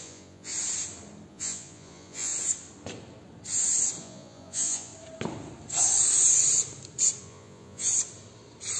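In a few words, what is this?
spray paint can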